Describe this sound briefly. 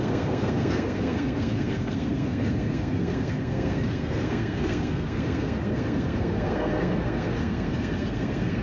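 Freight cars of a rail work train rolling slowly past, with steel wheels clicking over rail joints under a steady rumble.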